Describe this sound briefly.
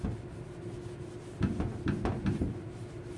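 A cloth rag wiping brake fluid off a painted car panel: several short spells of rubbing with light knocks of the hand on the panel, over a steady background hum.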